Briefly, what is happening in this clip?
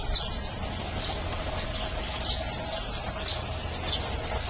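Backyard garden ambience.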